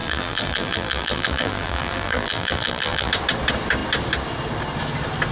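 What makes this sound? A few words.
knife chopping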